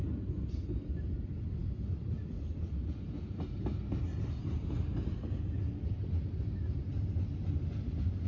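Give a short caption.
Freight cars (covered hoppers, a tank car, a boxcar) rolling past close by. Their steel wheels make a steady low rumble with clickety-clack over the rail joints.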